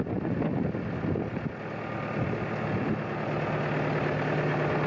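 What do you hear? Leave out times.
Diesel engine of a 2012 Massey Ferguson 5440 Dyna-4 tractor idling steadily.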